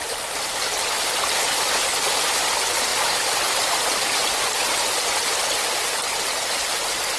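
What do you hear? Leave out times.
Shallow rocky stream rushing over and between rounded stones in a small cascade: a steady hiss of running water.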